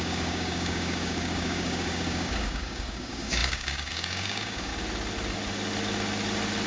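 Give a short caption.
Freshly rebuilt Continental F227 six-cylinder flathead gasoline engine running, being set up after the rebuild.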